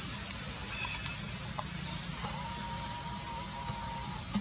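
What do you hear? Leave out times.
Outdoor background.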